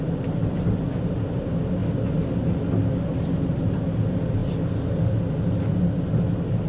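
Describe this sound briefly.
KiHa 85 series diesel railcar heard from inside the front car: a steady low engine drone over wheel and rail rumble as the train runs slowly into the terminal platform on arrival.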